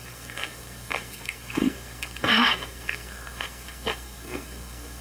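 Chewing and crunching on raw jalapeno pepper: scattered soft crunches and clicks, with one louder, longer noise about two seconds in.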